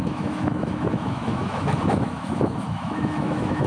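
Passenger train running at speed, heard from an open carriage doorway: a steady rumble of wheels on the rails mixed with wind buffeting the microphone.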